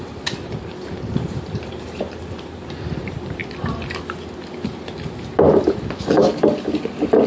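Golden retriever licking marrow from a bone, soft wet lapping with small clicks. About three-quarters of the way through it starts chewing the bone, a quick run of loud bites, about three a second.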